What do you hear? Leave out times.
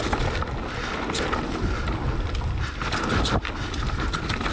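Wind buffeting the camera microphone of a moving mountain bike, with the tyres and frame rattling over a bumpy dirt trail.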